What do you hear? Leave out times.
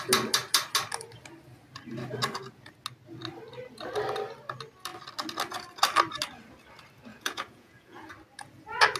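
Ringneck parrot rapidly tapping its beak against a small mirror.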